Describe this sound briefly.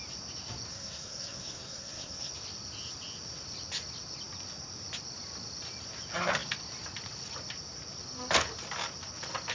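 Steady high-pitched insect chirring, with scattered clicks and knocks over it.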